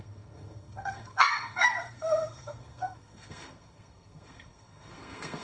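Puppy yipping and whining: about half a dozen short, high calls that bend in pitch. Near the end, a rising scraping rush with a few soft thumps as a puppy slides down a plastic slide.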